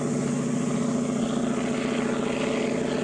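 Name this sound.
diesel locomotive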